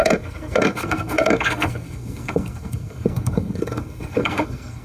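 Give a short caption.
Irregular light taps, knocks and scrapes of a plastic cup and camera bumping against the wooden sides of a narrow wall cavity, with a few sharper knocks among them.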